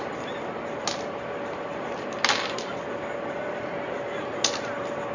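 A few light clicks and taps as a wooden clothespin is handled and set down on a glass tabletop, over a steady background hiss with a faint hum.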